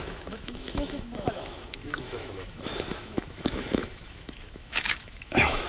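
Footsteps walking through grass, with faint voices in the distance.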